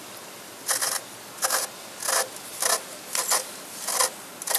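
A socket ratchet clicks in seven short rattling strokes about two-thirds of a second apart, the first about a second in. It is unscrewing the plug over the oil filter in the sump of a Ural motorcycle's engine.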